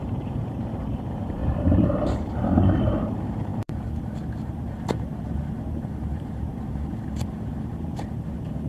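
Fishing boat engine running steadily as the boat gets under way. It gets louder for about a second and a half around two seconds in, and a few sharp knocks come later.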